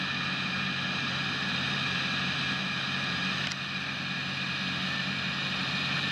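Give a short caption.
John Deere 8360RT tracked tractor's diesel engine running steadily under heavy load while pulling an eight-furrow plough, with a high whine above the engine's hum.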